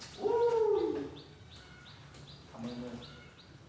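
A man's drawn-out hum that rises slightly and then falls, followed near the end by a few quiet spoken words. Behind it, faint high chirps repeat about two to three times a second.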